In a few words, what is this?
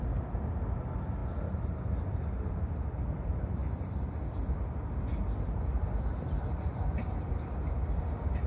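insect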